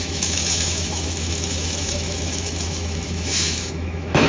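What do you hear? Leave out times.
Spices being added to a steel grinder jar full of garlic, onion and dried chillies: a soft hiss as salt is poured in.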